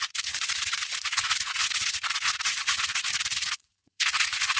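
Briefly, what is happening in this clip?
Velcro hook tape scratched and rubbed against loop tape.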